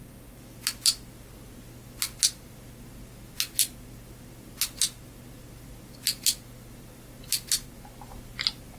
Flashlight clicking sound
flashlight, click, sound, button, clicking, clicks